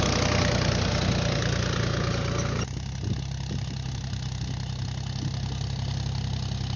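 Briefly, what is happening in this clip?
Mahindra 275 DI tractor's three-cylinder diesel engine running steadily under load while pulling a tine cultivator through dry soil.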